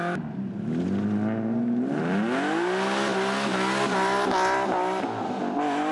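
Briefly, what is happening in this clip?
Car engines accelerating hard one after another, each note climbing in pitch and dropping back at the gear changes before climbing again.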